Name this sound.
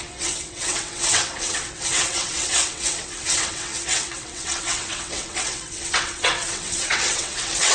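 hand mixing batter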